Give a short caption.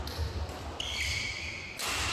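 Badminton rally: a racket strikes the shuttlecock several times with sharp cracks.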